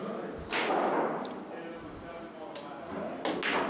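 A pool cue strikes the cue ball and ball clicks on ball, as the 8-ball is shot in to win the rack. A few sharp claps start near the end as the crowd begins to applaud.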